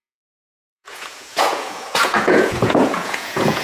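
Dead silence for about a second, then scattered knocks and rustles of someone moving about in a quiet room.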